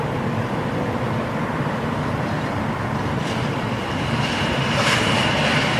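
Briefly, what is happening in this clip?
A car rolls slowly across an asphalt parking lot pushing a metal shopping cart caught on its front bumper, the cart rattling and scraping along the pavement.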